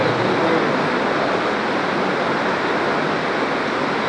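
Steady, even rushing hiss, about as loud as the speech around it, with no words or distinct events.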